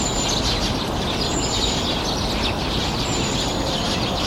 대한민국 서울특별시 서초구 잠원동 85 - Sinbanpo Apt, A Flock of Birds
Sinbanpo Apt, a flock of birds making noise
신반포아파트, 나무 위의 새떼들